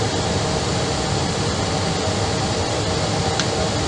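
Steady airliner cabin noise while taxiing: the Airbus's jet engines at idle under an even air-conditioning hiss, with a faint click about three and a half seconds in.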